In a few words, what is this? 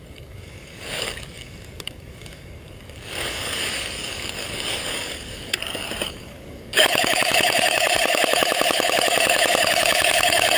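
airsoft gun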